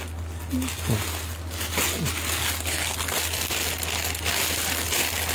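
Clothes and their plastic packets being handled: irregular rustling and crinkling, with a few sharp crackles.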